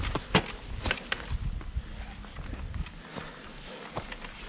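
Mountain bike (Orbea Rise e-MTB) riding over a rough trail: irregular knocks, clicks and rattles from the bike and tyres over bumps, over a low rumble that drops away about three seconds in.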